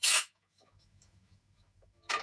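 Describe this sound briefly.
Compressed-air blow gun on a coiled air line giving four short, loud blasts of air, blowing dirt out of freshly cleaned bolt threads in a cylinder head. There is one blast.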